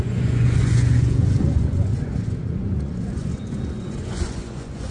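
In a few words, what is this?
vehicle engine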